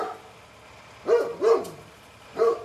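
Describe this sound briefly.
Great Pyrenees barking loudly at the mail truck.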